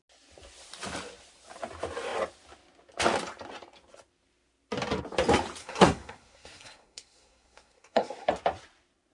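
White plastic storage baskets and the bottles in them being handled and set onto a wooden pantry shelf. There are four bouts of knocking and rustling, with quiet gaps between them.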